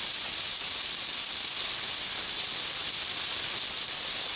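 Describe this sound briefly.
Chicken pieces and zucchini slices sizzling in a frying pan, a loud steady hiss, with a few faint knocks here and there.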